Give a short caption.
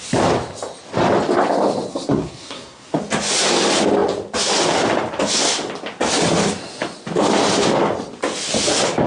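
Stiff push broom sweeping brick and mortar rubble across a floor.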